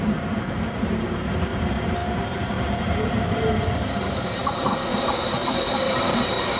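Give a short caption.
Electric trainset rolling slowly through station pointwork.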